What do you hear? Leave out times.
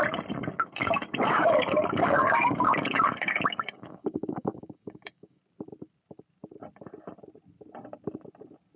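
Water sloshing and churning, heard muffled through a tiny action camera's own microphone as it is moved about under water.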